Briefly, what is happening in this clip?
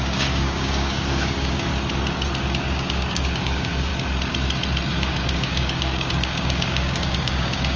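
Engine of a Vermeer compact tracked loader (stand-on mini skid steer) running steadily.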